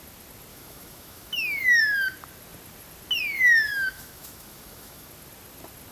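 Two loud descending screeches, each falling in pitch over just under a second, about two seconds apart: a pointing dog's beeper collar in its point (hawk-scream) mode, signalling that the dog is standing on point.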